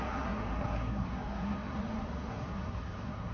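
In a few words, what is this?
tobacco pipe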